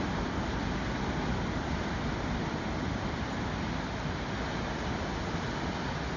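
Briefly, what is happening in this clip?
Small ocean waves washing onto a rocky shore: a steady rush of surf.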